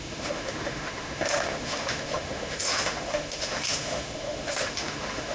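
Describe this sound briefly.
Plastic Tower of Tracks cat toy clattering as a cat paws at the balls in its tiers.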